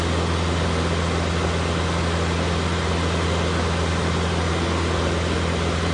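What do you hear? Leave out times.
Light aircraft's piston engine and propeller droning steadily at cruise, heard from inside the cockpit.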